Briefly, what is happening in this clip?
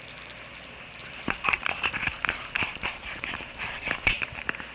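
Pembroke Welsh corgi nosing and mouthing at the webcam.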